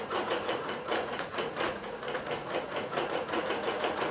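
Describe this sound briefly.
Bernina Q24 longarm quilting machine stitching a computer-guided border design: a fast, even patter of needle strokes.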